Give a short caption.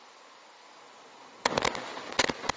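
Raindrops striking the camera's waterproof housing as loud, sharp taps.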